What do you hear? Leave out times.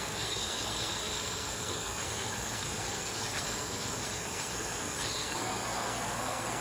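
Insects trilling steadily in summer greenery, a continuous high-pitched drone.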